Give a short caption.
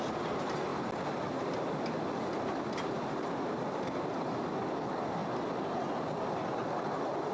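Postojna Cave tourist train running on its rails through the cave, heard from aboard: a steady rolling rumble of the carriages on the track.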